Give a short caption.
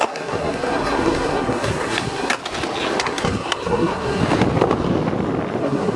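Skateboard wheels rolling on smooth concrete, a steady rumble, broken by sharp clacks of the board striking the ground.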